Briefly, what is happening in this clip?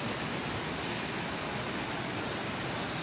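Shopping-mall ambience: a steady wash of noise with faint, indistinct voices in the distance.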